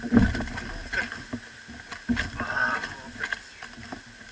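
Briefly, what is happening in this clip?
Thumps and knocks against a small boat's hull and deck as a huge wels catfish is hauled in over the side and laid down on the deck.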